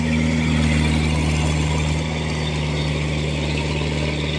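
Engine of a small tracked crawler cart loaded with sacks of rice, running steadily as it pulls through deep mud in a waterlogged rice paddy. The hum eases slightly about two seconds in.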